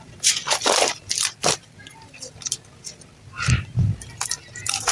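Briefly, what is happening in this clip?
Fingernails tapping and scratching on a cardboard carton and picking at its packing tape.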